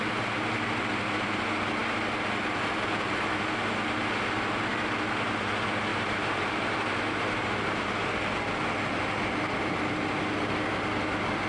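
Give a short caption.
Steady in-flight cabin noise of a Diamond DA42 Twin Star: the twin engines and propellers hum low and even over a broad rush of air.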